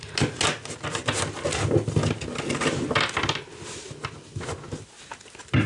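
Tarot cards shuffled by hand: a quick, irregular run of light card clicks and flicks, with one louder knock near the end.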